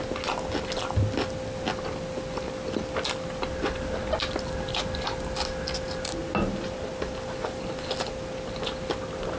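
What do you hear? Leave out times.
Close chewing and crunching as fried tilapia and rice are eaten by hand, with scattered mouth clicks.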